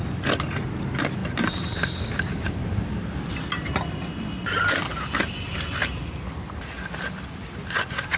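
A rohu fish being cut into steaks on a boti, the blade crunching through flesh and backbone in scattered sharp cracks and clicks, over a low steady hum.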